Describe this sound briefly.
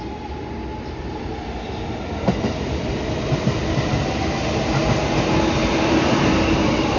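JR Chūō Main Line electric trains passing close by and growing louder, with a motor whine that glides up and down in pitch and a few wheel knocks over rail joints.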